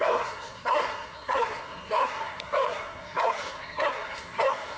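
A dog barking steadily and rhythmically, one sharp bark about every 0.6 seconds, eight in all. This is the dog's bark-and-hold on a motionless helper in IPO protection work.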